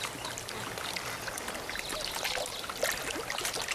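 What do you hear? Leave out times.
Soft water sounds around a wooden boat, trickling and lapping, with scattered small clicks and rustles as hands work a fishing net.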